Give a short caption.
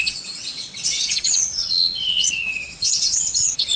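Caged tledekan laut (blue flycatcher) singing a fast, continuous run of high chirps and twittering phrases.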